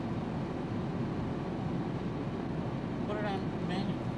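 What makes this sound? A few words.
vehicle engine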